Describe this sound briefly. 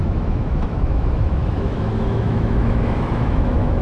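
City street ambience.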